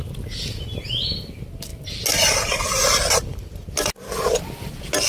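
Long metal ladle stirring a thick chicken curry in a metal kadai, scraping the pan with a few sharp clinks against its side: about two seconds in, again at about four seconds, and near the end.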